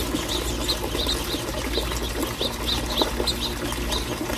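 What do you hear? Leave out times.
Finches chirping in a steady run of short, quick notes, with wings fluttering as birds come and go.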